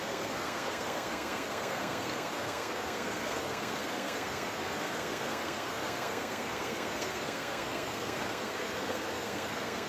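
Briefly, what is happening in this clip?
Steady monsoon rain falling on leaves and young maize plants: an even, unbroken hiss with a few faint ticks now and then.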